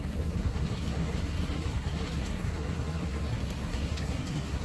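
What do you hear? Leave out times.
Plaxton Beaver 2 minibus's diesel engine running with a steady low rumble, heard from inside the passenger saloon.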